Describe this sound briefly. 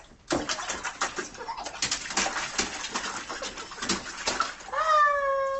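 Bath water splashing and slopping in a plastic tub as hands scoop it over a toddler.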